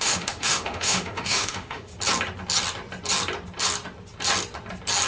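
Hand ratchet tightening the tank's mounting bolts on a motorcycle, in an even run of short clicking strokes, about three to four a second.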